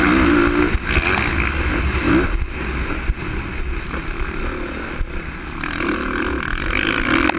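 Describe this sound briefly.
Onboard sound of a 2013 Honda CRF450R's single-cylinder four-stroke engine, revved up and backed off again and again as the bike races around a motocross track, with a low wind rumble on the microphone.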